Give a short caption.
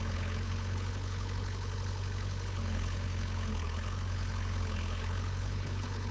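Hitachi EX75UR-3 mini excavator's diesel engine idling steadily.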